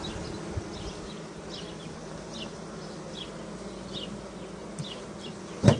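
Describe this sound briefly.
Honeybees buzzing steadily in an open hive.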